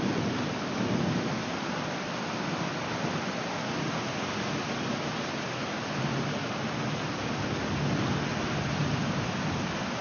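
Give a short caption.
Heavy rain pouring down in a steady, dense hiss.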